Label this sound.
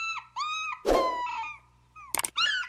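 dog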